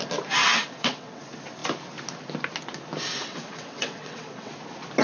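Scattered light clicks and taps of handling, with a brief hiss about half a second in, and a short loud vocal sound near the end.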